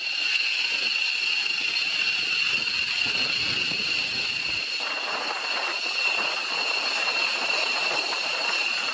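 Fighter jets' turbofan engines running at the airfield: a steady high whine over a rushing jet roar, the roar filling out about halfway through.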